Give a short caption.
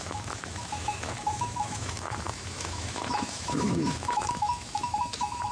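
Bells on grazing sheep clinking on and off as the flock moves, over a steady crackle of dry wheat stalks being pushed through and eaten.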